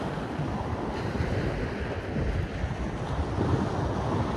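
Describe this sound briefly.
Small waves washing onto a pebble beach, with wind rumbling on the microphone.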